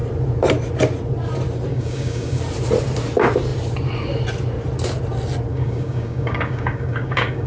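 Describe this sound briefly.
Small porcelain tea cups clinking and tapping as they are picked up and set down on a glass tabletop.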